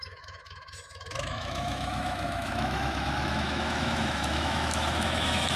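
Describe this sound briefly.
Diesel engine of a Russian-built tractor fitted with a front dozer blade, running steadily as it works through brush.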